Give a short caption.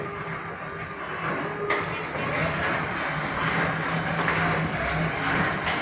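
Electric drive of a Caterwil GTS3 tracked stair-climbing wheelchair crawling down a flight of stairs.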